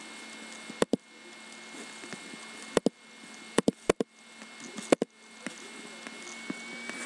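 Sharp clicks of a computer mouse, mostly in quick pairs like double-clicks, about five times spread over several seconds, over a faint steady hum.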